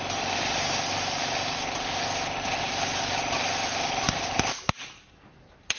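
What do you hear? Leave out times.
Compressed air hissing steadily from a gravity-feed spray gun.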